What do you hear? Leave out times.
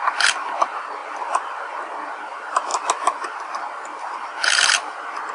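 Small woodpecker pecking at a branch: quick runs of light taps on the wood, with a few louder, sharper clicks.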